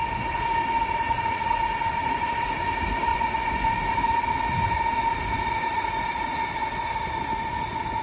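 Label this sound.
train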